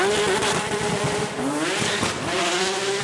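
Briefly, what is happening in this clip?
Toyota GR Yaris 1.6-litre three-cylinder engine and exhaust under hard acceleration.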